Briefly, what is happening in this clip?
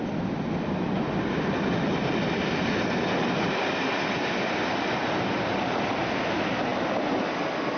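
A locomotive-hauled train of BR Mk3 coaches running past over pointwork, wheels clattering over the joints and crossings, with a Class 47 diesel locomotive at the rear.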